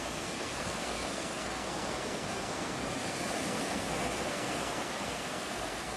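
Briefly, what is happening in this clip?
Ocean surf breaking and washing up the shore.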